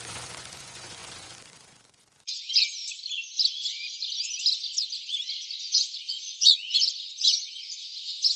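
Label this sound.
warthog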